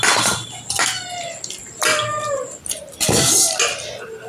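A cat meowing several times, short falling calls and a longer one near the end, with a few sharp clicks.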